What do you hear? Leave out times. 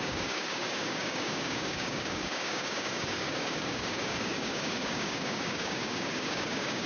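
Water of a small river cascade pouring over rocks and churning through rapids, a steady, unbroken rush.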